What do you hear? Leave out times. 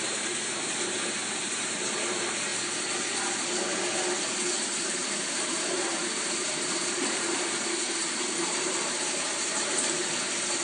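Water running and splashing steadily into a saltwater aquarium's sump from the tank's overflow drain.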